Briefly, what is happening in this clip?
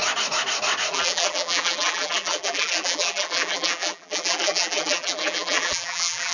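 Villager VLN355 bench grinder running, its wheel working the steel edge of an axe blade, with a steady hum.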